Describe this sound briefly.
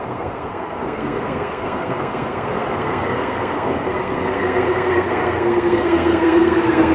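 Seibu 2000 series electric train pulling into a station as it brakes: its drive whine glides steadily down in pitch over the running noise of wheels on rail.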